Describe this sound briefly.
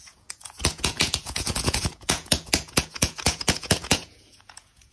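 Foil-wrapped plastic lollipop surprise eggs handled close up.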